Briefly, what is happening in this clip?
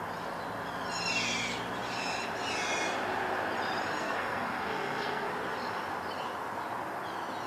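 Summer room ambience: a steady low background rumble with birds chirping.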